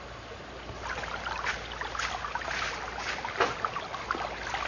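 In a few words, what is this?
water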